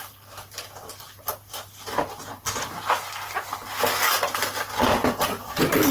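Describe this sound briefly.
Scissors snipping plastic ties and a cardboard toy box with its plastic packaging being handled: scattered clicks, rustles and scrapes.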